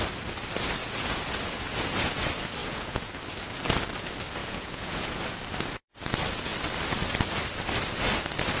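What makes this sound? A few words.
hiss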